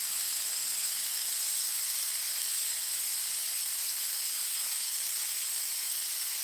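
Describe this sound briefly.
Compressed air hissing out in a steady, high-pitched jet.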